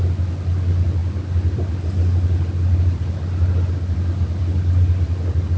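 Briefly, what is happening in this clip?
A steady low hum, with a few faint clicks.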